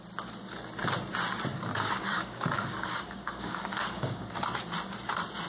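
Scissors cutting through folded brown kraft pattern paper: an irregular run of quick snips and paper crunching, starting about half a second in.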